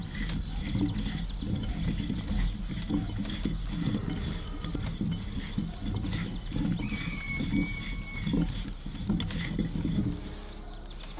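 Hands tossing cherry tomatoes and small potatoes with oil and seasoning in a glass bowl: irregular soft knocks and rolling of the vegetables against the glass, which stop about ten seconds in.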